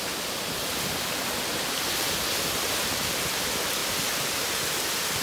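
Steady rush of sea waves and wind, an even wash of noise with no single event standing out.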